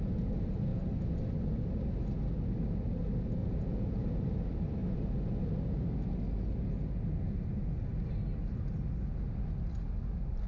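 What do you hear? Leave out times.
Cabin noise of an Airbus A320-211 at touchdown and landing rollout.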